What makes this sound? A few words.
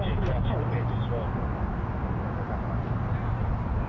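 speech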